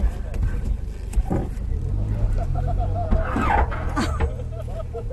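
Suzuki Jimny engine running at low revs, heard from on board, with a few sharp knocks and voices over it.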